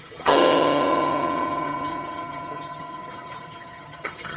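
Regulator A 31-day mahogany-case wall clock striking once, a single ringing note that fades slowly; its minute hand stands at the half hour, so this is the half-hour strike. A few small clicks follow near the end as the hand is turned on.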